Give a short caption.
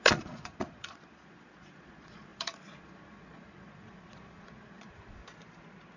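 Small screwdriver working the retaining clips of a car stereo's front frame loose from its sheet-metal chassis: a scatter of sharp metallic clicks and clacks.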